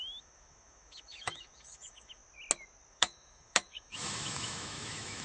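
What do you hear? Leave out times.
Birds chirping over a steady high-pitched insect drone.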